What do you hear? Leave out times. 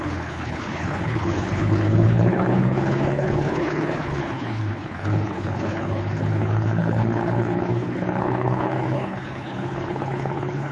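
Close street traffic: bus and jeepney engines running, with the engine pitch rising and falling several times as vehicles pull off and pass.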